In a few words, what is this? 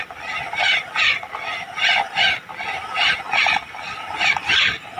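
fishing reel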